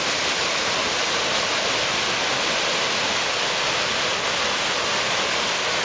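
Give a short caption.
Rough ocean surf breaking on the shore, a steady hiss of rushing water with no single wave standing out.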